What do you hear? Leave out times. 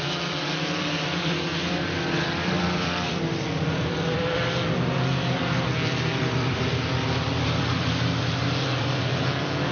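Several front-wheel-drive ecostock race cars' engines running together as the field circles a dirt oval, many engine notes layered over steady tyre and track noise.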